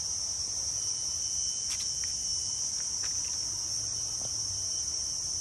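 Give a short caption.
Unbroken high-pitched insect chorus, a steady shrill drone of forest insects, with a few faint short clicks here and there.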